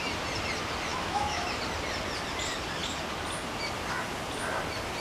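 Outdoor ambience: many short bird chirps and calls scattered over a steady background hiss.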